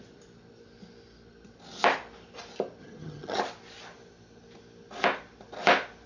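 Chef's knife slicing a raw peeled potato on a plastic cutting board: about six separate cuts with uneven gaps, starting about two seconds in.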